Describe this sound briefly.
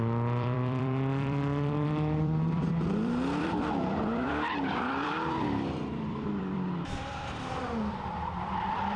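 Engines of drifting vehicles revving hard, their pitch repeatedly climbing and dropping.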